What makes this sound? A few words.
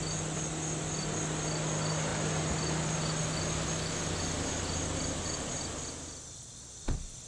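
insects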